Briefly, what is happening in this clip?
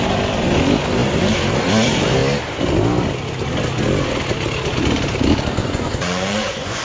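Enduro dirt bike engines revving in bursts, rising and falling, as the riders climb a steep rocky section.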